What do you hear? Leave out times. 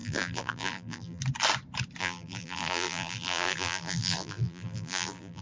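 Paper and plastic trading-card pack wrappers crinkling and tearing as football card packs are opened and handled.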